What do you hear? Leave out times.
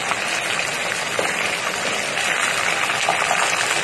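Chicken 65 pieces deep-frying in hot oil in a kadai: a steady sizzle and crackle, with a few faint clicks of a slotted steel spatula as the pieces are turned over.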